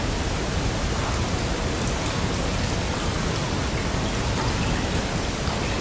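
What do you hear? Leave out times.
Water running and dripping from a soaked cloth towel as it is wrung out hard by hand over a container of water: a steady trickle.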